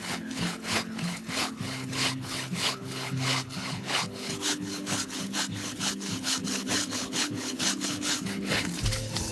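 Agawa Canyon Boreal 21 folding saw cutting through a dead log in fast, even back-and-forth strokes, about three a second, stopping near the end.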